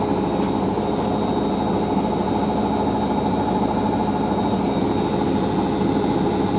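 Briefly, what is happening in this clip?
Front-loading washing machine on a fast spin cycle: a steady motor and drum hum with a constant high whine.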